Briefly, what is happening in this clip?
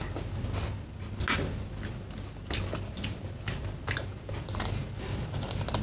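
Close-up eating sounds of a person chewing fried instant noodles: soft chewing and mouth noises broken by scattered short, sharp clicks.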